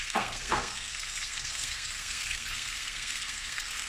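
Head-on, shell-on prawns sizzling in hot oil and butter in a stainless steel pan on medium-high heat, being turned with a silicone spatula. There are two short knocks about a third of a second apart in the first second.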